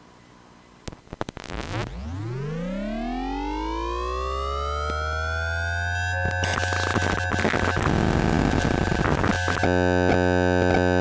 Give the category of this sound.
Soundscapes > Other